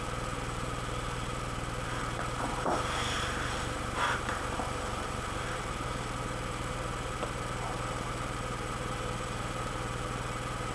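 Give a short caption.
A steady machine-like hum with fixed tones and no variation, with a few faint isolated clicks.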